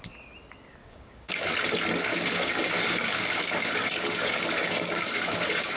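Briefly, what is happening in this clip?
Bath tap running full into shallow water in a bathtub.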